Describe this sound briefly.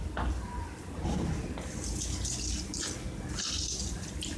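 Wet squelching and dripping of lemon being squeezed over masala-coated raw chicken pieces in a steel kadai, which are being worked by hand. It comes as irregular short squishes over a steady low hum.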